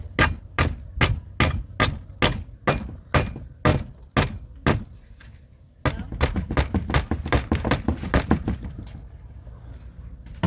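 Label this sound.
wood chopping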